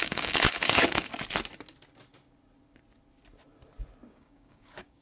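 Foil hockey-card pack wrapper crinkling and tearing as it is ripped open, dense and loud for about two seconds, then only a few faint clicks as the cards are slid out.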